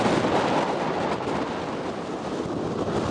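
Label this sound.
wind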